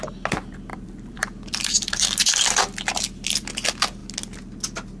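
A trading card pack wrapper being torn open and crinkled, with cards clicking and sliding against each other as they are handled. The crinkling is loudest about two to three seconds in.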